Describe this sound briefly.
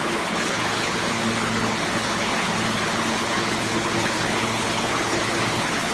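A New York City Subway train standing in the station with its doors open: a steady hum from its air-conditioning and auxiliary equipment, with a few low steady tones under an even rushing noise.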